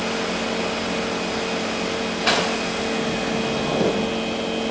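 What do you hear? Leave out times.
Steady electrical and air-conditioning hum inside an SMRT C151 metro car standing at a platform.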